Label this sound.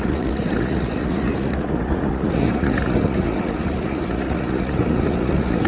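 bicycle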